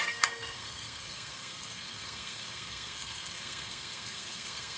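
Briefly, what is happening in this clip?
Metal spatula scraping and clanking against a wok in irregular strokes over a steady sizzle of stir-frying. The strokes come in clusters.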